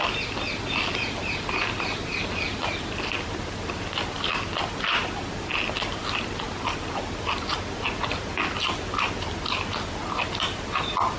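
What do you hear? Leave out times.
Close-miked eating: mouth chewing with irregular crisp, crunchy bites of crusty baguette and cheese.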